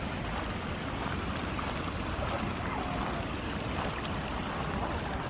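Small woodland brook of snowmelt running steadily, water trickling and splashing over a little cascade.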